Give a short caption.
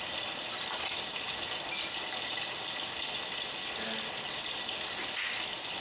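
Miele Navitronic front-loading washing machine turning a wet load of clothes: water sloshing and splashing steadily in the drum.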